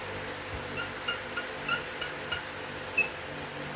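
Dry-erase marker squeaking on a whiteboard while handwriting: a series of short high squeaks, one stronger near the end, over a faint room hum.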